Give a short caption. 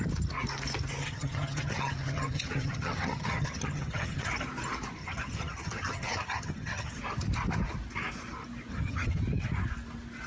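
A large black dog and a smaller black-and-tan dog play-fighting: scuffling and short dog vocal sounds, with a few louder low thuds.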